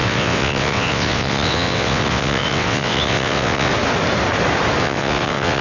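Steady rushing hiss of a shallow stream running over stones.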